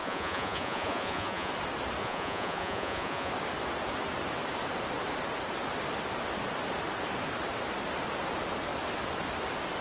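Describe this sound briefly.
Fast river water rushing over rocks in a shallow rapid: a steady, even rushing.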